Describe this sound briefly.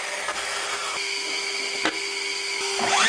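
Electric sliding compound miter saw cutting short lengths of softwood.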